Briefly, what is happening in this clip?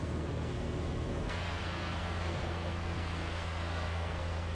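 Outboard motor running steadily at speed as a small boat moves under way, with wind on the microphone and water rushing past the hull.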